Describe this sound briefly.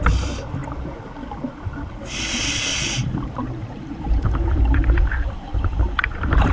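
Scuba diver breathing through a regulator underwater.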